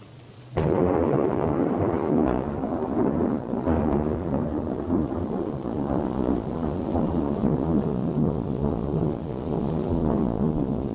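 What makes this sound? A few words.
thunder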